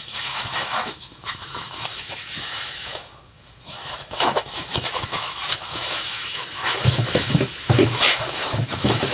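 Rustling and crinkling of a rolled craft canvas and its glossy protective film as it is unrolled and smoothed by hand, with a sharper crackle a little after seven and a half seconds in.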